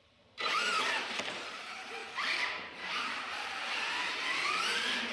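Brushless electric motors of Losi LMT radio-control monster trucks whining and climbing in pitch again and again as they launch off the start, with tyres scrubbing on slick concrete. It starts suddenly under half a second in.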